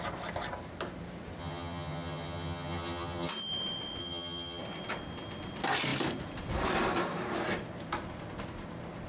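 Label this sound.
oven timer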